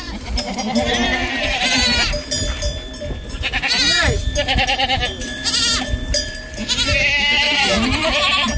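Goats bleating: many quavering calls, overlapping and following one another.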